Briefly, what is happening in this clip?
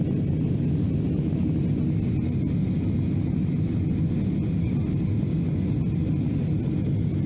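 Jet airliner in flight, heard from inside the passenger cabin: a loud, steady rumble of engine and airflow noise, with a faint high whine above it.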